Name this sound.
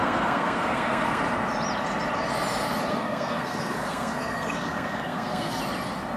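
road traffic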